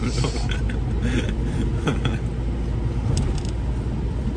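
Steady wind and road noise in an open-top convertible on the move: a low, even rumble of air buffeting the microphone over the tyres and engine.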